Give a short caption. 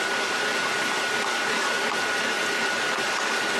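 Onions and red pepper paste sizzling in a frying pan while a wooden spoon stirs them, with scattered small clicks of the spoon against the pan. A quick run of light taps opens it.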